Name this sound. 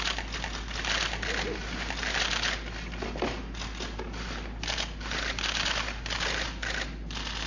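camera shutter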